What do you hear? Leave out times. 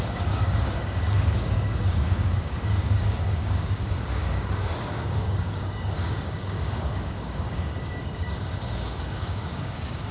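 Double-stack intermodal well cars of a long freight train rolling past at close range.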